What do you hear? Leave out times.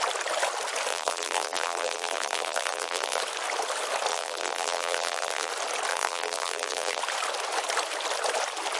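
Small pond stream: water trickling and pouring steadily, with a fine splashing texture.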